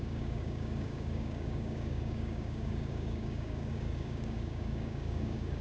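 Car engine idling steadily, heard from inside the stopped car's cabin.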